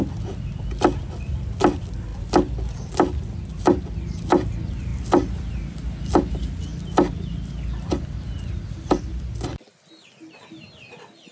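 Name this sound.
chopping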